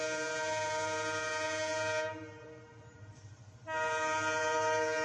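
WDP4D diesel locomotive's horn sounding two loud, long blasts, each a chord of several steady tones. The first lasts a little over two seconds, the second about a second and a half, as the train approaches.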